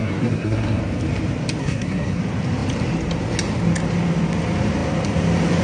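A steady low mechanical hum, with a few faint light clicks as a hex key is worked on a motorcycle bar-end mirror's fitting.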